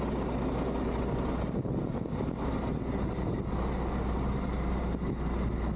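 Heavy diesel truck engine idling close by, a steady rough rumble with a constant low hum.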